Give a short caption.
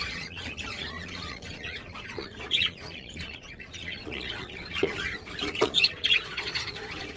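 Budgerigars chattering and squawking continuously, with a few light knocks as the wooden nest box is handled in the wire cage.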